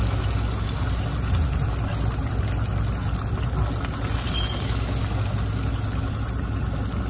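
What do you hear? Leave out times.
Chicken tenders deep-frying in a skillet of hot oil: a steady bubbling sizzle, with a few sharp pops.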